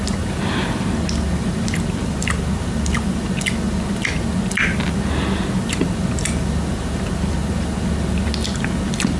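A person chewing a small roasted cricket: faint, irregular little clicks as it breaks between the teeth, a couple of louder ones about halfway through.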